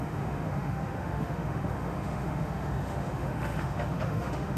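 Steady low cabin drone inside a Boeing 737 MAX 8 airliner: the even rumble of jet engines and airflow.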